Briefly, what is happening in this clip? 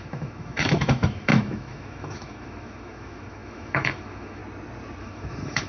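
Sharp metallic clicks and short scrapes of small steel parts being handled at a reloading press.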